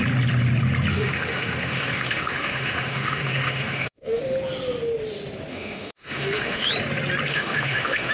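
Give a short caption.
Nature ambience of trickling, burbling water with scattered short bird chirps.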